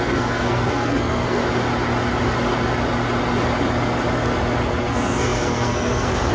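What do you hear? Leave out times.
Diesel train engine idling with a steady low hum, with voices chattering in the background.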